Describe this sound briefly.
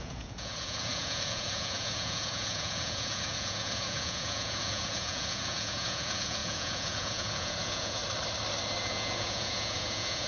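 Heavy diesel engines running as a tractor and a truck move through a muddy maize field.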